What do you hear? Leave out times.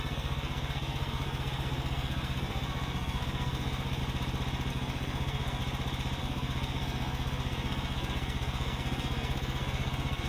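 Woodland Mills HM126 bandsaw mill's gas engine running steadily under load as the saw head travels along a Douglas fir log, sawing through it.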